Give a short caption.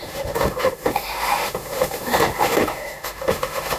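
Objects being handled and put away: scattered taps, light knocks and rustles.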